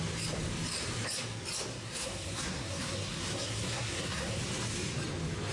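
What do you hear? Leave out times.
Threaded steel sections of a downhole running tool being spun together by hand in a pipe vise.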